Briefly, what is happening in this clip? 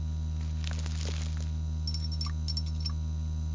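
Steady low electrical hum.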